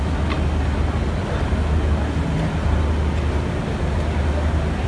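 Steady low hum under an even background hiss: the constant noise of the stage venue, with one faint click about half a second in.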